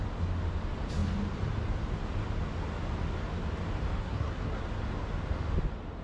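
Steady low outdoor rumble with no clear single source, a brief hiss about half a second in and a sharp thump about five and a half seconds in.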